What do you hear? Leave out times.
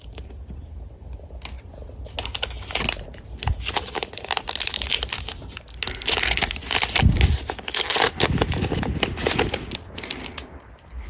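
Foil wrapper of a Pokémon TCG booster pack being torn open and crinkled by hand.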